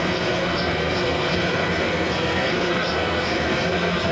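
Covered hopper cars of a Canadian Pacific grain train rolling past close by: a steady, loud rumble of wheels on rail. Light high-pitched ticks from the wheels repeat about twice a second.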